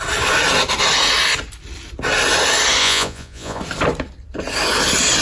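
The freshly sharpened blade of a Victorinox Huntsman Swiss Army knife slicing through a hand-held sheet of printer paper: three long, even cuts with short pauses between, as the thinned and stropped edge slices the paper cleanly in a sharpness test.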